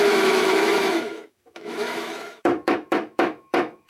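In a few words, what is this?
drill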